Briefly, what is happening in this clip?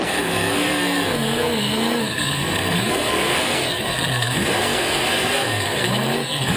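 Monster truck's supercharged V8 engine revving up and down in repeated swells under hard throttle, over a steady wash of stadium crowd noise.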